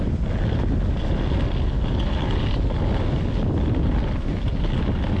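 Wind buffeting the camera microphone: a steady, low rumbling noise.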